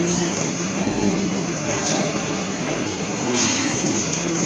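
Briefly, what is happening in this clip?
Steady din of leaf spring production machinery running in a factory workshop, a low hum under an intermittent high whine, with a few short knocks.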